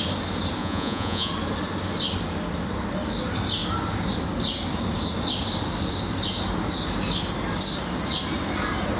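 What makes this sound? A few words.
bird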